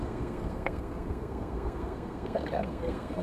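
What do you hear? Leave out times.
Seawater sloshing and churning around a camera held at and below the surface as a person swims.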